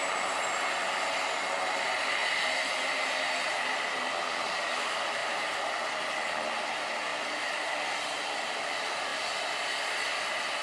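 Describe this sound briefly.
AgustaWestland AW139 helicopter's twin turboshaft engines and rotor running steadily on the ground before lift-off, a high turbine whine over the rotor noise.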